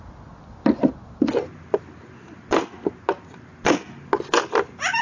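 A screwdriver stabbing repeatedly into an LG G4 lithium-ion phone battery lying on a plywood board: about nine sharp knocks at uneven intervals.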